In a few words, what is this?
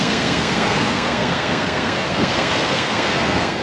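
ocean waves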